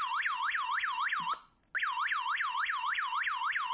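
Built-in siren of a Digoo HAMB PG-107 alarm base sounding a loud, fast warbling wail, about five sweeps a second. It is the panic alarm set off by the SOS button on the key-fob remote. It breaks off briefly about one and a half seconds in, resumes, and stops at the end.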